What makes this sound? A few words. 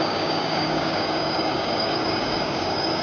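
rice harvester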